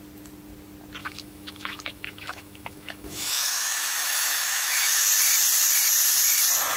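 Handheld gas torch flame hissing steadily, starting about three and a half seconds in, as it heats the twisted copper wire ends to fuse them. Before it, a few faint light clicks.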